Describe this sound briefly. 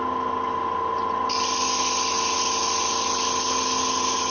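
Wood lathe running with a steady motor whine while sandpaper is pressed against the spinning oak pen blank. The sanding hiss comes and goes in several stretches.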